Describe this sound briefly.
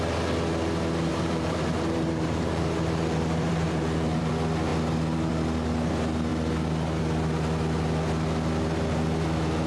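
Cessna 172's piston engine and propeller running steadily in flight, heard inside the cabin as a constant drone.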